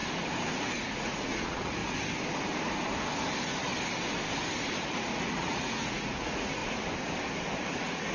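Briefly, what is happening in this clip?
Padatik Superfast Express passing through a station at speed.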